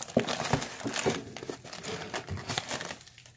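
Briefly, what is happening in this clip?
Cardboard box and packaging being handled, crinkling and rustling, with scattered sharp knocks and scrapes.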